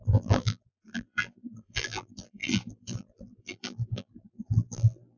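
Thick ice crunching and cracking as it is broken and lifted off a frozen-up walk-in cooler evaporator coil, a quick irregular run of sharp clicks and crunches.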